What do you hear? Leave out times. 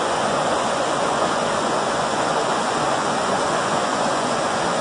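Steady rushing of a canyon creek tumbling over boulders at a small waterfall.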